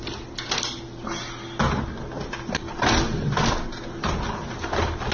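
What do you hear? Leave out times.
Wire dish racks of a Samsung dishwasher being slid back into the tub on their rails, with a series of metal rattles and clunks, about half a dozen knocks spread through.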